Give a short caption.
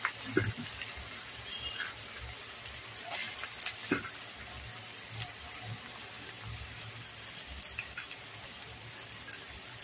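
Sliced onions frying in hot mustard oil in a kadai: a steady sizzle with many small crackles and pops.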